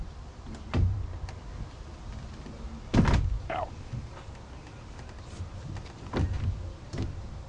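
Several thumps and knocks as a CR Laurence T-vent window frame is pushed and worked into the cut opening in a Ram ProMaster's sliding door. The loudest knock comes about three seconds in.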